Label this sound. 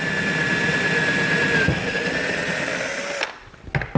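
power drill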